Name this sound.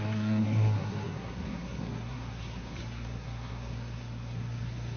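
motor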